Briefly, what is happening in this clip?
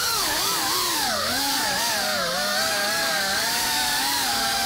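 GEPRC cinewhoop FPV drone's motors and propellers whining, the pitch swooping up and down with the throttle.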